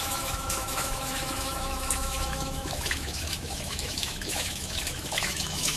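A thin stream of water trickling and pouring from above, with a Saint Bernard snapping and lapping at it, splashing now and then. A faint steady hum of several tones stops about two and a half seconds in.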